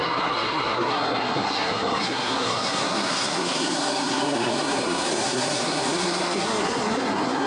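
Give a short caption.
Two Airbus A330 twin-jet airliners on landing approach pass low overhead one after the other, each a steady jet-engine roar with a whine that falls in pitch and a sweeping, phasing sound as it goes over.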